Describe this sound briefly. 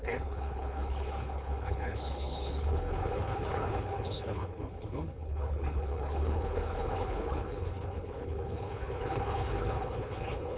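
A semi truck's engine running at low speed, heard from inside the cab as a steady low drone while the truck creeps forward.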